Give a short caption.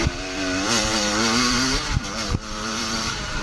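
Husqvarna dirt bike engine being ridden hard, revving up and dropping back again and again as the rider accelerates, shifts and brakes around a dirt track, heard close up from the handlebars.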